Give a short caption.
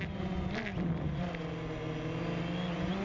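DJI Phantom quadcopter's electric motors and propellers buzzing steadily, heard from the GoPro mounted on the drone.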